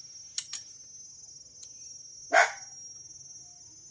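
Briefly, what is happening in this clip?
Insects chirring steadily in a high, rapidly pulsing drone.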